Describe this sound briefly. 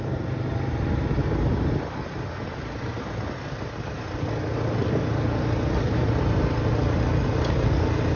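A vehicle driving on a gravel dirt road: the engine runs steadily under tyre and road noise.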